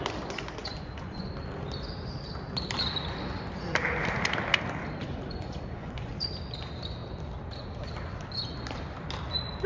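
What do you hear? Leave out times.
Table tennis rally.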